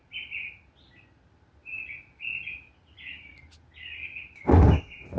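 Small birds chirping in short, repeated calls. Near the end comes a loud thump, followed by a softer one.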